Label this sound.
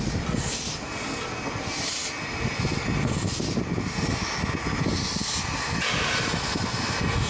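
steam locomotive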